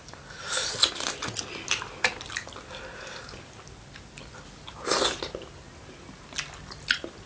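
Two people eating small whole fried fish and dhido by hand, close to the microphone: chewing and biting with crunches and sharp wet clicks. A cluster of crunches comes about half a second in, and the loudest crunch about four and a half seconds in.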